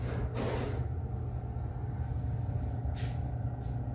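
Steady low indoor hum, with a brief scraping rustle about half a second in and a fainter one near the end.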